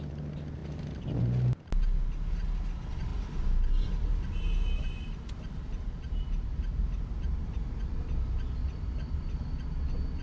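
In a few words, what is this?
car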